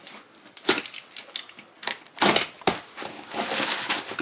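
A taped cardboard box being cut and torn open, its flaps pulled back: a few sharp cardboard cracks and rips around one, two and three seconds in, then steady crinkling of the plastic wrapping inside near the end.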